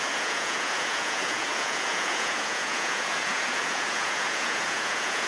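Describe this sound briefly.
Waterfall.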